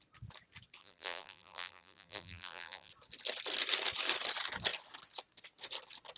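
Printed paper wrapping crinkling and rustling as a rolled-up package is unrolled and unfolded by hand: quick, irregular crackles, densest and loudest from about three to five seconds in.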